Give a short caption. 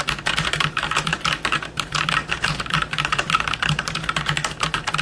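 Typing on a Royal Kludge RK84 mechanical keyboard fitted with its in-house TTC red linear switches.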